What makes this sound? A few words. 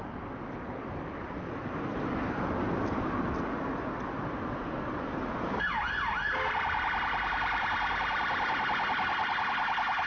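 emergency siren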